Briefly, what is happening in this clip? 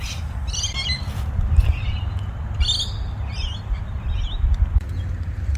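Outdoor birdsong: small birds chirping and calling in short, repeated phrases at intervals, over a steady low rumble, with a few sharp clicks.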